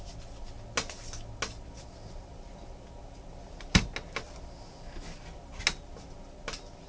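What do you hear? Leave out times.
Baseball trading cards being handled and flipped through one by one, making light clicks and slides of card against card.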